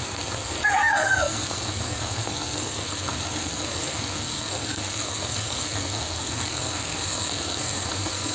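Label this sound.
animal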